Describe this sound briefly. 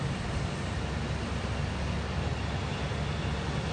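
A Terex RH170 hydraulic front shovel and a Terex TR100 haul truck running steadily together while the shovel loads the truck.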